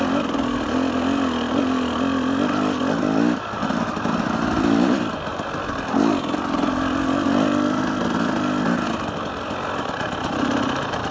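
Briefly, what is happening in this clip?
KTM 300 EXC two-stroke enduro motorcycle engine being ridden, its pitch rising and falling as the throttle is worked, with a few sudden brief throttle cuts.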